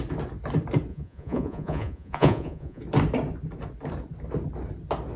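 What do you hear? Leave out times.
Irregular clicks and knocks of the ride-on car's parts being handled and fitted together during assembly.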